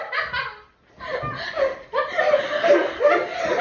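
Several people laughing, with a short lull about a second in, then louder laughter from about two seconds in.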